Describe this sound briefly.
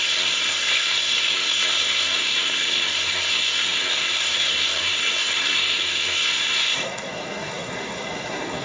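AC TIG welding arc on 7075 aluminum, buzzing steadily as a bead is run along a T-joint with filler rod fed in by hand.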